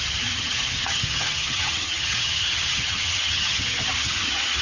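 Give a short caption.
Lamb mince sizzling steadily as it browns in a frying pan with onion and spring onion. A wooden spoon stirs it round, making scattered scrapes and taps against the pan.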